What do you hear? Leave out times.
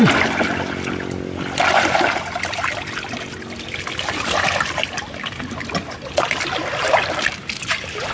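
Shallow pond water sloshing and trickling as someone wades and works a hand dip net.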